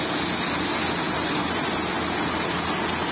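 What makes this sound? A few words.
thresher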